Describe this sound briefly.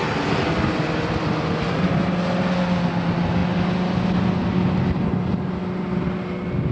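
Wind buffeting the microphone, with the diesel engine of a heavy construction vehicle driving past close by.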